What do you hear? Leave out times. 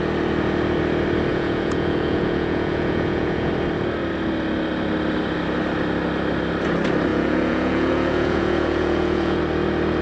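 Honda PCX160 scooter's single-cylinder engine running while riding, its note falling and rising a few times as the throttle changes.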